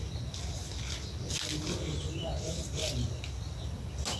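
Kale leaves snapped off by hand: two sharp snaps, one about one and a half seconds in and a doubled one near the end, over a quiet rural background with faint distant voices.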